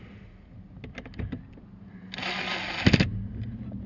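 Cordless drill driving a blower motor mounting screw, running for about a second and ending in a quick rattle of knocks.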